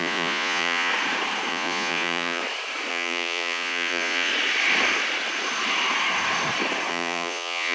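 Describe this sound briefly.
Jet engines of a four-engine Airbus A340 airliner taxiing past.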